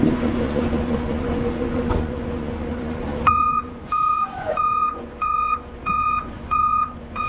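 Concrete mixer truck reversing: its diesel engine runs steadily while the backup alarm beeps about seven times, evenly spaced. Near the end, a loud burst of air hiss from the truck's air brakes.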